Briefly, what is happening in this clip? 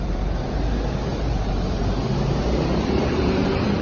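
City street traffic: buses and cars passing, with a steady road hum.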